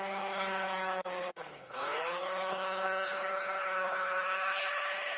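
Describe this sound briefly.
Tuned two-stroke scooter engine, a Piaggio NRG with a Stage6 70 cc kit, revving hard under throttle and held high for long stretches, with several short dips in revs as the throttle is eased and opened again.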